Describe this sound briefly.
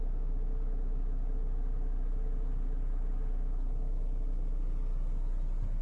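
Diesel engine of an International WorkStar 7600 dump truck idling steadily, a constant low hum heard from inside the cab.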